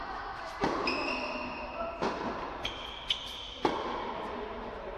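A tennis rally on an indoor hard court: the ball is struck by rackets and bounces, several sharp hits that echo in the hall, the loudest near the end. Shoes squeak on the court between the hits.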